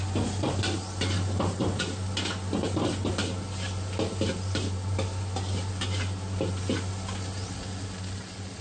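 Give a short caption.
Fried rice sizzling in a wok while a metal spatula scrapes and strikes the pan in frequent, irregular clanks, over a steady low hum.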